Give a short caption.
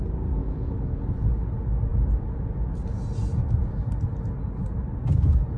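Car cabin road and engine noise while driving: a steady low rumble that slowly grows louder.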